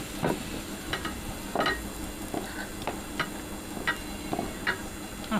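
Mustard oil crackling around a gram-flour-battered brinjal slice shallow-frying on an iron tawa: faint, scattered sharp pops at an irregular pace, about one or two a second.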